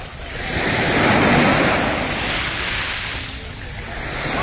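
Small waves breaking and washing up a shallow sandy, shell-strewn shore, the surf swelling about a second in and again near the end, with wind buffeting the microphone.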